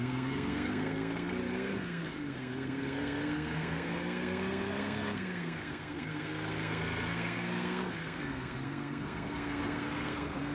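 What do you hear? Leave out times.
Turbocharged Chevrolet Chevette four-cylinder engine heard from inside the cabin, accelerating hard through the gears.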